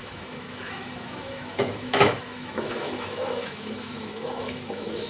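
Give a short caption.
A glass pot lid is taken off a pot of mutton cooking in oil.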